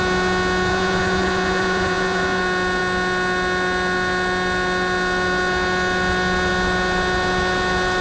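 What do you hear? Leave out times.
Electric motor and pusher propeller of a Phantom FX61 flying wing, heard from the onboard camera in flight.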